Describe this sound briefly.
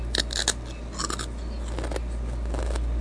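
Close-up crunching bites and chewing of Takis rolled tortilla chips.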